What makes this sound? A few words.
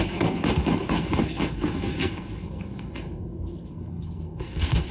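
fabric rustling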